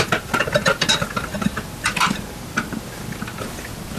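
Small metallic clicks and taps of a copper ground wire and hand tool against a steel electrical box as the ground wire is worked under a lay-in lug screw. The clicks come quickly for about two seconds, then thin out to a few scattered ones.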